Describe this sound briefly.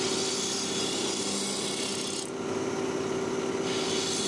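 Wood lathe starting up and running at about 2000 RPM with a steady hum.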